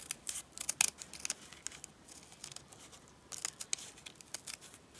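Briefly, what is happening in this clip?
Scissors snipping fabric in short, irregular cuts, with fabric and paper scraps rustling as pieces are handled.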